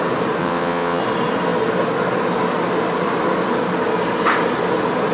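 Steady fan-like background hum, with a single short click about four and a half seconds in, likely the keyboard's Enter key.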